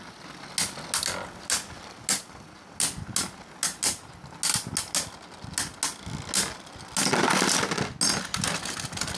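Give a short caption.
Two Beyblade Burst spinning tops, Winning Valkyrie and Rising Ragnaruk, in a plastic stadium.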